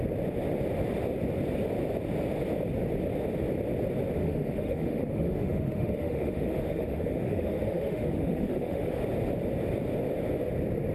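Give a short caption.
Steady rush of airflow and propeller noise on the onboard camera of a radio-controlled plane in flight.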